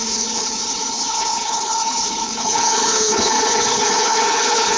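Interlocking clay brick machine's hydraulic power unit running with a steady electric-motor hum, getting louder about two and a half seconds in.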